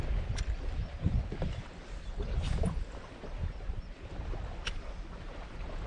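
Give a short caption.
Wind buffeting the microphone on an open fishing boat, a gusting low rumble that is strongest in the latter part, with water lapping at the hull. A few sharp clicks from the rod and reel come as a lure is cast and reeled in.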